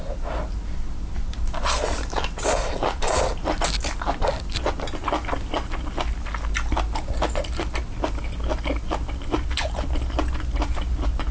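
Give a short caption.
Close-miked chewing and biting of malatang with its wide, chewy glass noodles and tapioca balls.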